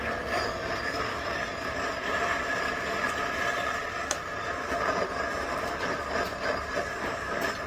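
Torch flame burning steadily on a Stihl TS350 Super muffler pipe, heating it to cook out the carbon that has plugged it: a steady hiss with faint held tones.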